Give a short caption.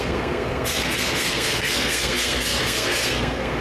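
Fine-mist pump spray bottle of hair mist being sprayed onto hair. A few faint sprays come first.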